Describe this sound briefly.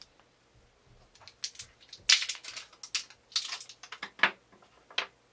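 AAA batteries being loaded into a small aluminum LED flashlight: one sharp click.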